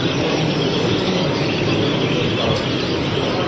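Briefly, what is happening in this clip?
Chorus of many small caged birds, canaries among them, chirping together over a steady background din of a large hall.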